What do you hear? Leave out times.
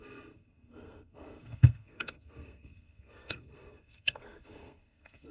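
Irregular metal clinks, clicks and knocks of tools and parts being handled on a milling machine's table around the rotary table's hold-down bolts.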